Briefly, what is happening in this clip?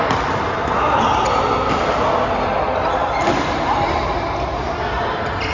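Badminton rally: rackets striking the shuttlecock in a string of sharp hits, echoing in a large hall, with players' voices in between.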